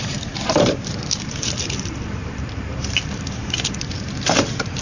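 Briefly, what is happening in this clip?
Cardboard packaging and plastic wrapping being handled while a camera box is unpacked: rustling and crinkling, with scattered sharp taps and clicks of box flaps and contents.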